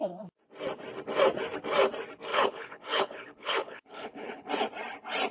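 Thin-bladed hand saw cutting through a hardwood block, in steady back-and-forth strokes about two a second that start about a second in.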